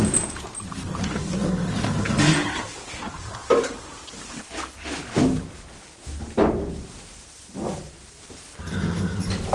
Stoppenberg, Essen, Deutschland - essen, bruch street, horse stable
Auf einem Reiterhof in einem Pferdestall. Der Klang der schnaubenden Heu essenden Tiere, Pferdeschritte auf dem Steinboden des Stalls.
Inside a horse stable on a horse barn.
Projekt - Stadtklang//: Hörorte - topographic field recordings and social ambiences
Essen, Germany, March 2014